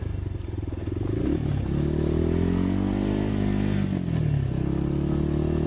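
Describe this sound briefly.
Dirt bike engine running under load on a trail, its pitch rising and falling repeatedly as the throttle is opened and closed.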